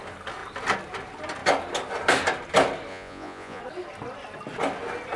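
Metal grate tray of an overhead infrared gas grill sliding back in under the burner, then a run of sharp metallic clicks and knocks. The loudest knocks come a little over two seconds in.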